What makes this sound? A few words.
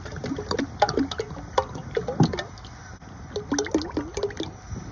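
pouring oil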